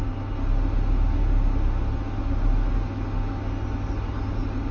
slomškov trg, Maribor, Slovenia - Maribor2012 landmark: cona c